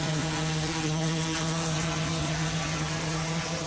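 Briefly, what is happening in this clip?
DJI Inspire 1 quadcopter's four electric rotors whining steadily in flight, growing somewhat quieter as the drone moves away.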